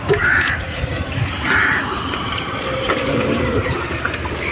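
Water sloshing and splashing in a metal pot as hands wash shallots in it.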